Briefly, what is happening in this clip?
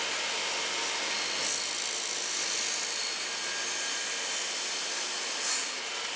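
Table saw running steadily while its blade cuts a kerf through a plywood sled fence and the aluminium rail fixed on top, the crosscut sled pushed through the blade. The blade goes through the aluminium easily.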